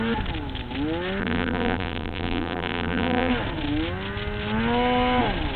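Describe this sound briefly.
Turbocharged 2008 Polaris Dragon 800 two-stroke snowmobile engine being throttled up and down over and over.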